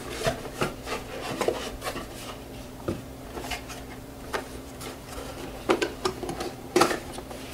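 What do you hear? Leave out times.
Cardboard boxes and paper packaging being handled and opened: faint, irregular taps, scrapes and rustles, over a steady low hum.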